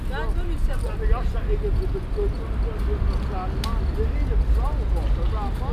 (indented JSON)
{
  "title": "cologne, neusserstrasse, agneskirche, platz - koeln, neusserstrasse, agneskirche, platz",
  "description": "parkbankgespräche, kinder hüpfen auf abdeckung zu u-bahnschacht\nproject: social ambiences/ listen to the people - in & outdoor nearfield recordings",
  "latitude": "50.95",
  "longitude": "6.96",
  "altitude": "55",
  "timezone": "GMT+1"
}